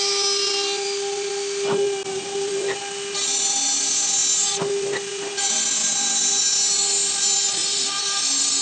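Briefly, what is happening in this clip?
CNC glass drilling machine's spindle running with a steady whine as it drills a glass panel under a spray of water coolant. A high grinding squeal from the bit comes and goes, over a steady hiss.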